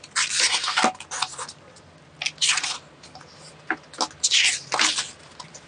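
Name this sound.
book pages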